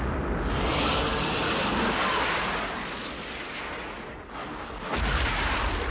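Battle explosions: a continuous rumbling din, with a heavier boom setting in about five seconds in.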